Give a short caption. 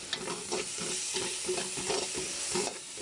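Sliced onions and green chillies sizzling in hot oil in a large aluminium pot. A steel ladle stirs them, scraping and knocking against the pot many times over a steady hiss.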